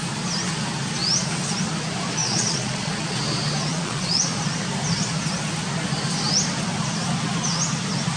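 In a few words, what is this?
bird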